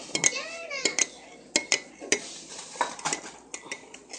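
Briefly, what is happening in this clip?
Metal spoon stirring a drink in a ceramic mug, clinking against the sides again and again in irregular taps.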